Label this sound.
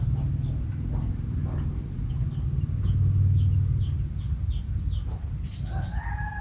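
rooster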